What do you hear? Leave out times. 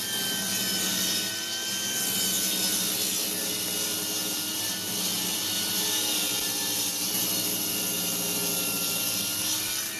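Table saw motor starting.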